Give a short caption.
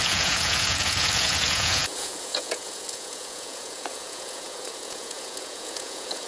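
Marinated pork loin searing in hot grapeseed oil in a wide frying pan: a loud, steady sizzle that starts abruptly as the meat goes into the pan.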